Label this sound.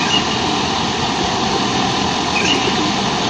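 traffic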